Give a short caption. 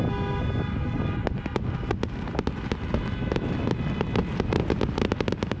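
Fireworks display going off.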